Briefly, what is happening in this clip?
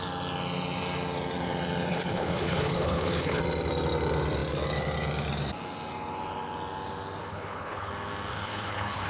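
Twin propeller engines of a large scale radio-controlled flying boat running steadily during low flypasts.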